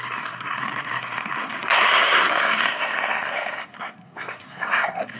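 Plastic wheels of a Razor Flash Rider 360 drift trike rolling on asphalt, then, a little over one and a half seconds in, a sudden loud scraping skid as the trike slides round, fading over the next two seconds.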